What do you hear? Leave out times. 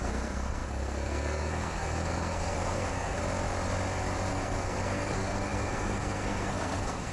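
Yamaha XT660's single-cylinder engine running under a rider, its speed stepping up and down through the gears.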